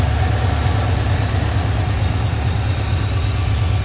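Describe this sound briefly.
Supercharged 6.2-litre V8 of a 2010 Camaro SS, with a Magnuson TVS2300 supercharger and long-tube headers without catalytic converters, idling steadily with a deep low hum.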